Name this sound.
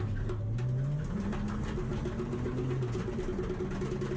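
car engine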